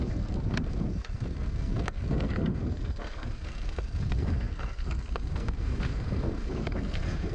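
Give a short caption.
Wind rushing and buffeting over the camera microphone as a mountain bike is ridden, with frequent clicks and knocks from the bike throughout.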